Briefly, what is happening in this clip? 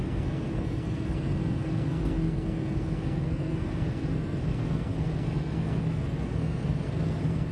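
Bin lorry's rear compaction mechanism running a packing cycle: the hydraulic sweep plate moves through the hopper over a loud, steady hum from the running engine and hydraulic pump.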